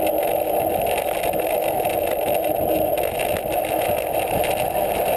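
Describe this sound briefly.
Mountain bike riding a dirt trail, heard through a handlebar-mounted camera: a steady rumbling rush of knobby tyres rolling over dirt, with small knocks from bumps along the way.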